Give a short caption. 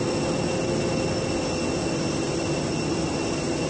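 Airbus A320 turbofan engines running at idle with a steady high whine, over the lower steady rumble of the pushback tug's engine.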